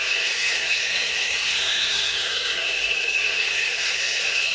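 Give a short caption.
Self-driving RC car's electric drive motor whining as the car drives, its pitch repeatedly rising and falling as the speed changes, over a low rumble of the tyres rolling on concrete.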